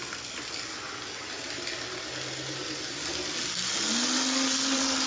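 Old Bachmann Burlington Northern F unit model locomotive's electric motor and wheels whirring along the track; about three and a half seconds in its hum rises in pitch and gets louder as it is throttled up to full power.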